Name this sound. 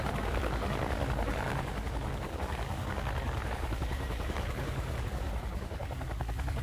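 aircraft rotor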